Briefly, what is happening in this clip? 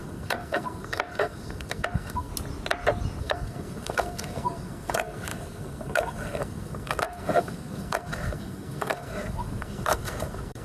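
Kitchen knife chopping green beans on a wooden cutting board.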